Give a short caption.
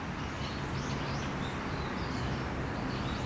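Outdoor park ambience: small birds chirping and twittering throughout.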